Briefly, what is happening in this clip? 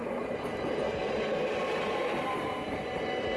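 Yellow-and-blue Dutch NS passenger train passing close by: a steady, loud rush of wheels on rails.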